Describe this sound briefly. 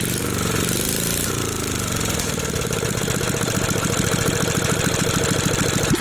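Tecumseh H30 3 hp single-cylinder engine running straight-piped, with no muffler on its short exhaust elbow, in a fast, even train of exhaust pops. It is missing now and then; the owner puts this down to heavy blow-by since the engine seized from running low on oil.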